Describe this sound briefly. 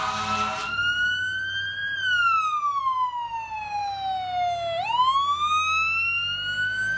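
Fire tanker truck's siren wailing in slow rising and falling sweeps.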